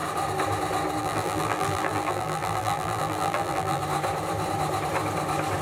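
Belt-driven meat grinder running steadily under a motor, grinding biscuits into crumbs, with scattered crunching clicks from the biscuits breaking up.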